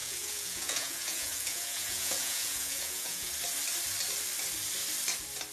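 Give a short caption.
Sliced tomatoes, onion and garlic sizzling loudly in hot olive oil in a non-stick wok while a spatula stirs them. A few sharp taps and scrapes come from the spatula against the pan.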